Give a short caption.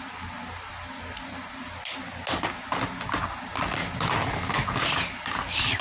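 Rapid irregular clicks and taps from handling a plastic skincare lotion bottle and its cap.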